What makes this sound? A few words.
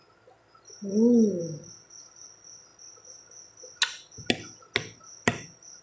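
eating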